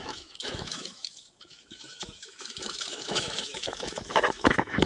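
Water splashing and sloshing in irregular bursts, with a cluster of sharp slaps about four to five seconds in.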